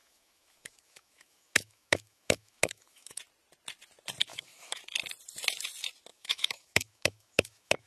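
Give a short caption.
A metal digging bar jabbing and prying into wet, gravelly soil.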